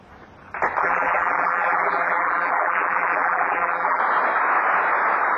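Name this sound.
applause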